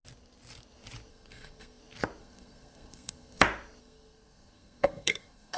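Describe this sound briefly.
Pineapple chunks and ice cubes dropping into a plastic blender jar with a few sharp knocks.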